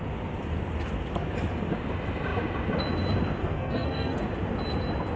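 Steady rushing outdoor city background noise, with one sharp click about a third of half a second in and a faint high tone sounding three times in the second half.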